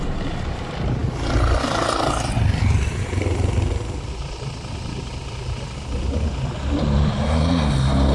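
A motorcycle riding across open desert, its engine heard from a distance, rising and falling as the bike approaches and passes.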